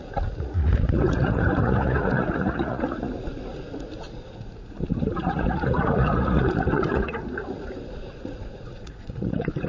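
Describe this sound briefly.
Scuba diver breathing through a regulator underwater.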